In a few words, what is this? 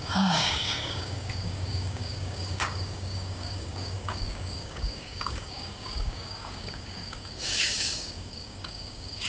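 cricket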